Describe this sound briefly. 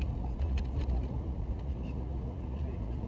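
Steady rumble of a moving car, road and engine noise.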